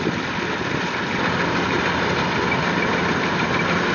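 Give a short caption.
Kubota DC-105X rice combine harvester running steadily while cutting, its engine and threshing machinery making a continuous mechanical drone.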